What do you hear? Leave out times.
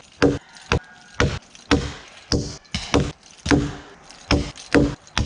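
An axe chopping into a fallen tree trunk.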